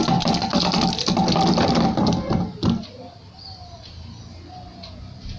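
A dense, rapid clatter of small hard objects rattling together for about two and a half seconds, then a single knock, then a few faint bird chirps.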